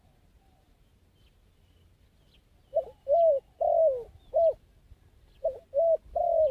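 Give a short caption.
Spotted dove cooing: about eight phrases of four or five arched coos each.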